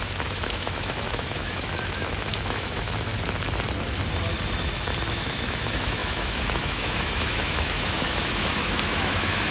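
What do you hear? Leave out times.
Heavy rain pouring down and splashing on hard ground: a steady, even hiss with a low rumble underneath.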